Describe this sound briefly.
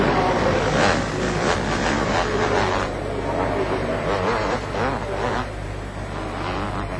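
Two-stroke motocross race bikes at full race, their engines revving up and down over the course.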